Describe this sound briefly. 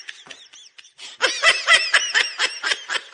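High-pitched giggling laughter.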